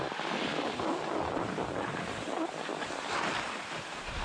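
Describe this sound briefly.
Skis hissing and scraping over packed snow on a downhill run, with wind rushing over the microphone.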